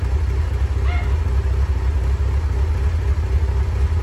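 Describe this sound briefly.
Kawasaki Zephyr 1100's air-cooled inline-four engine idling steadily.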